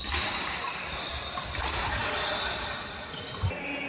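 Badminton doubles play in a large indoor hall: court shoes squeaking in short high chirps on the floor, with one sharp knock a little before the end.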